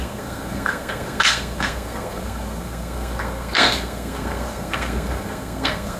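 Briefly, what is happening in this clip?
Scattered light knocks and clacks, about eight in all.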